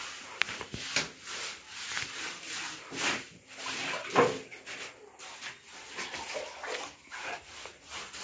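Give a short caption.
Paintbrush scrubbing paint onto a rough plastered wall in repeated short strokes.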